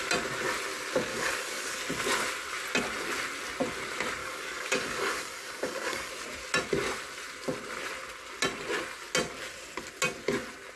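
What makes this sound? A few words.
frying pan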